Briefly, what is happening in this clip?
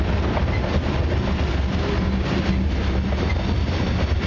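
Freight cars (tank cars, covered hoppers and boxcars) of a long mixed freight train rolling past. A steady rumble and clatter of steel wheels on rail, with clickety-clack over the rail joints.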